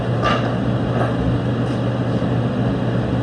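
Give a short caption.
Steady low hum with room noise, broken by a few faint clicks.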